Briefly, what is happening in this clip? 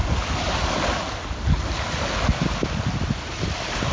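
Small waves washing up and breaking on a sandy beach, with gusts of wind buffeting the microphone in low thumps.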